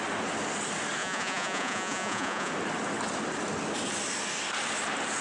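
Loud, steady din of an indoor ice hockey rink during play, a continuous noisy rumble with no single sound standing out.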